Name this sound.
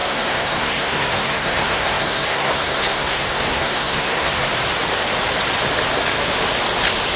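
creek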